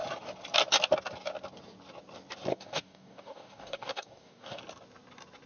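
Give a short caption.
Handling sounds of a thin laser-cut wooden box being assembled: irregular light clicks, taps and knocks of the wooden panels, with scraping, rustling of wires and small metal parts rattling.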